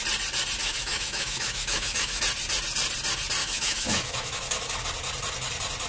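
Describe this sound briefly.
Sanding or rubbing in quick, even back-and-forth strokes, a steady scratchy hiss, on a knife being restored.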